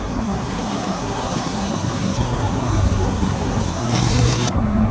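High-voltage Lichtenberg wood-burning rig running as the current burns a fractal into water-soaked wood: a steady electrical hum with a hiss over it. The hiss grows brighter for a moment just past three and a half seconds in.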